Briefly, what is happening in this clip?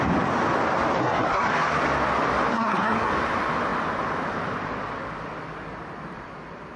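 Road traffic passing on a city street.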